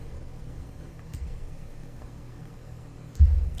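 A few faint computer mouse clicks over a low steady hum, with a short low thump near the end.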